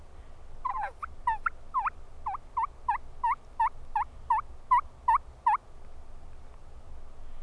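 A run of turkey yelps: about a dozen evenly spaced, pitched notes, roughly three a second, starting about half a second in and stopping about five and a half seconds in, over a steady low rumble.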